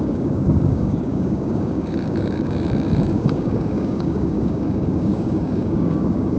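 Steady low rumble of wind buffeting the microphone outdoors, with a faint brief high tone about two seconds in.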